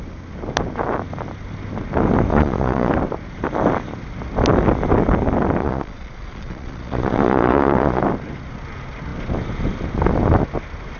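Wind buffeting the microphone of a camera moving along a path, in uneven gusts over a low rumble, with three sharp clicks.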